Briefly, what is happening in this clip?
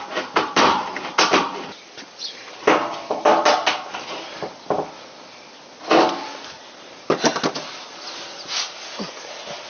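Bullnose-curved corrugated iron sheet handled and shifted into place on a verandah frame.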